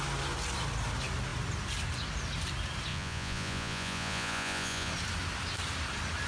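Ford 3930 tractor's three-cylinder diesel engine idling, a steady low rumble.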